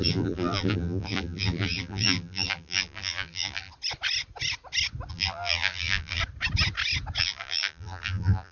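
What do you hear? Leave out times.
Chukar partridge calling.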